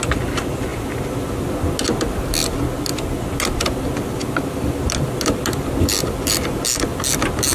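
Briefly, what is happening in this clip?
Hand socket ratchet clicking in short strokes while tightening a battery terminal.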